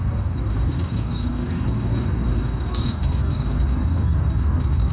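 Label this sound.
climbing gear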